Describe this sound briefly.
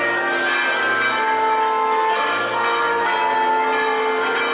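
Church bells ringing a continuous peal, many bells sounding over one another in a steady, unbroken stream of struck and ringing tones.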